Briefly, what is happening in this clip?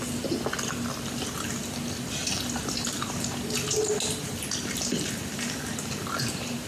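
A person chewing scrambled eggs with cheese, with soft, scattered wet mouth smacks and clicks.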